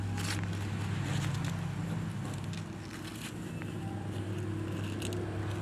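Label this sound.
cat purr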